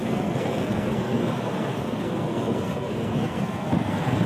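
Heavy rain on a moving car and its tyres on a flooded road, heard from inside the cabin as a steady noise, with a brief low knock near the end.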